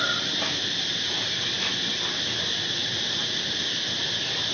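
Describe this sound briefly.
Steady, high-pitched drone of insects.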